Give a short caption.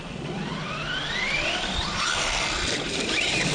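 High-pitched whine of the Traxxas Stampede 4x4 RC truck's brushless motor (Turnigy 3665, 3190 kV) on a 3S LiPo, rising and falling in pitch as the throttle is worked. It comes in three loud runs of revving, with a couple of sharp knocks in the first.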